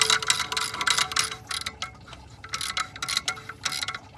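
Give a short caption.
A 3/8-inch ratchet clicking as the thermostat-housing nut and bolts are run down on a 6.7 Cummins diesel.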